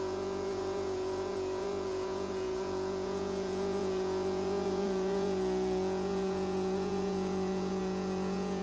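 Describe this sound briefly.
Poulan Pro two-stroke chainsaw running at high revs as it carves into a wooden log, holding a steady pitch.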